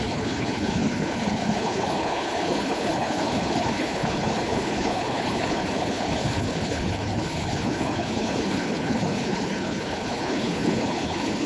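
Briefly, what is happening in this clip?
A freight train of tank wagons passing.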